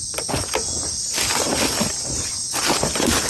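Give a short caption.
Footsteps crunching irregularly over dry leaf litter on the forest floor, over a steady, high-pitched chorus of night insects.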